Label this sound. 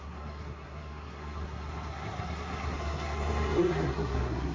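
pickup truck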